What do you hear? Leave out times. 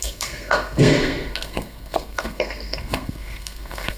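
Scattered clicks and handling noise as buttons on an apartment intercom panel are pressed and a door handle is worked.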